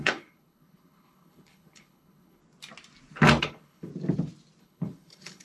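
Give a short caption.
Flower-arranging handling noises: a few sharp clicks and knocks on a wooden tabletop.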